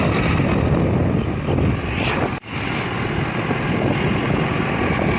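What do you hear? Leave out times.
Wind buffeting the microphone on a moving motorcycle, with the engine running underneath and its pitch slowly rising and falling as the speed changes.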